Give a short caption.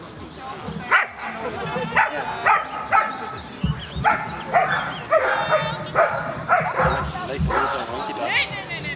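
A dog barking over and over, in short irregular bursts while it runs an agility course, with a person's voice calling out in between.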